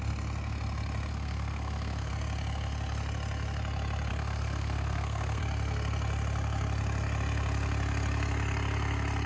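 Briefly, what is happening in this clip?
Farm tractor's diesel engine running steadily while pulling a field implement.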